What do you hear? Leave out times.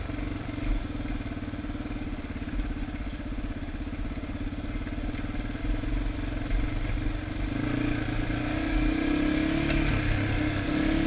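Yamaha TT-R230's single-cylinder four-stroke engine running as the bike rides a dirt trail, its revs shifting up and down with the throttle.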